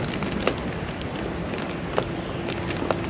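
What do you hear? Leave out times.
Background noise scattered with light clicks and a faint steady hum.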